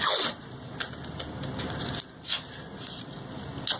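Blue painter's tape pulled off the roll with a short zip just after the start, followed by scattered light clicks and taps from handling.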